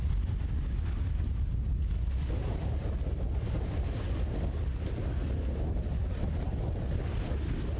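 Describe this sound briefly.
Strong wind buffeting the microphone in a steady low rumble, over the wash of choppy lake water.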